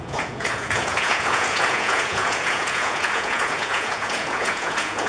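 Audience applauding, the clapping starting just after the opening and swelling to a steady, dense clatter about a second in.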